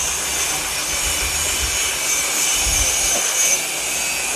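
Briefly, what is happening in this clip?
Outdoor ambience.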